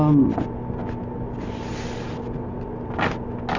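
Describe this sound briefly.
Tarot cards handled on a wooden table.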